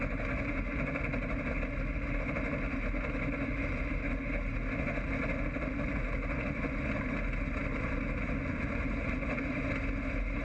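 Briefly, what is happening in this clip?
Stock car's engine running hard and steadily on a dirt oval, heard from inside the car, loud and unbroken, with wind and tyre noise mixed in.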